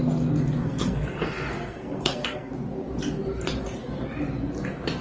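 Eating by hand: fingers mixing rice and curry on a metal plate, then a mouthful being chewed, heard as faint, scattered short clicks.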